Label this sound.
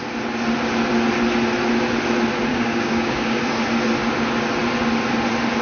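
machine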